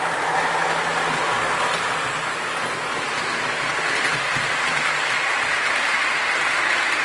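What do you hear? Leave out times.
Model trains running on a 00 gauge layout.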